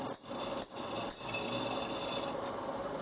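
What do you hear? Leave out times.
Metal lathe turning a Yamaha YTX125 wheel hub while the cutting tool bores out its aluminium-welded bearing seat, truing up a seat that had worn loose.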